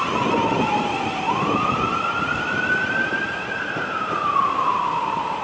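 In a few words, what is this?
siren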